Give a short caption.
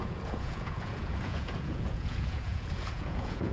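Wind buffeting the microphone and sea water churning along the hull of a sportfishing boat, over a steady low rumble.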